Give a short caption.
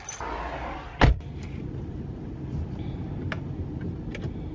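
Someone climbing into a car: several clicks and knocks of bags and handles.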